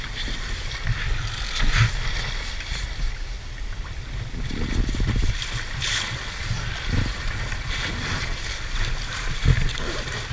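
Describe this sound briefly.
Water sloshing and splashing against the side of an inflatable boat over a steady low rumble, with louder splashes now and then.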